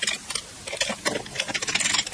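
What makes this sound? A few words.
screwdriver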